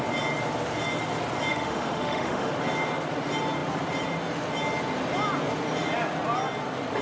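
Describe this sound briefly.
Railroad passenger cars rolling slowly past, a continuous rumble and rattle with a steady, rapidly pulsing ringing over it, plus people talking nearby.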